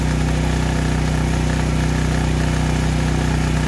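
Generac MegaForce 6500 portable generator's engine running steadily at its governed full speed with the idle control switched off, set to about 62 hertz of output. A steady, even engine sound.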